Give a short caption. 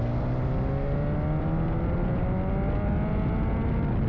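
Sport motorcycle engines running on the road over wind rushing on the microphone.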